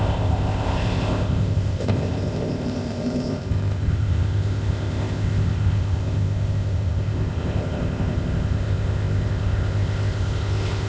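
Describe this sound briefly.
Detroit Diesel Series 60 inline-six diesel of a 2008 MCI D4500CT coach running, on an engine with a known exhaust leak.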